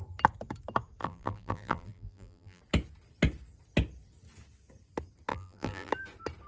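Stonemasons' hammers striking schist as stones are dressed by hand for door and window openings: irregular sharp knocks, about two or three a second, some with a short metallic ring.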